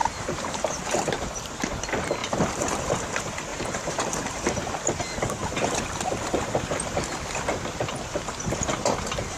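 Choppy water lapping and splashing, with many small irregular slaps over a steady rush of wind noise.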